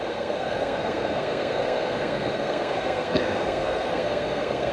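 Hot-air reflow station's blower running steadily, a rushing hiss of hot air from the gun's nozzle as it heats a surface-mount tantalum capacitor to melt its solder. A faint click about halfway through.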